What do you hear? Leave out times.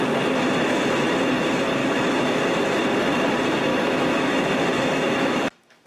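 Two homemade propane forge burners with MIG-tip orifices running together at 10 PSI: a loud, steady rush of gas and flame.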